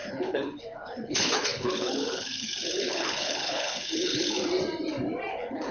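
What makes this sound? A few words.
speech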